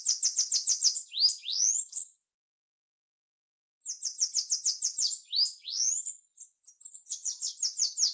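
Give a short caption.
Bananaquit (Coereba flaveola) singing.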